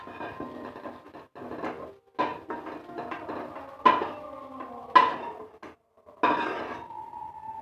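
Metal spatula scraping and knocking against a kadai as fried cauliflower is scooped out of the pan. There are five or so sharp clanks, each with a short ring, and the loudest come about three and a half and five seconds in.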